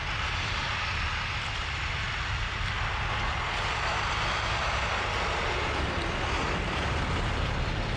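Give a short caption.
2006 International chipper dump truck's diesel engine idling steadily.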